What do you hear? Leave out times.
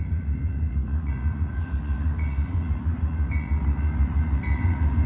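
A BNSF GE C44-9W diesel locomotive approaches and passes.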